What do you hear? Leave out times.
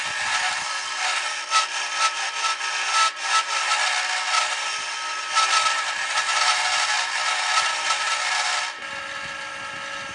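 A flat chisel scraping and cutting a spinning wooden hammer handle on a benchtop wood lathe, a steady rasping over the lathe motor's whine.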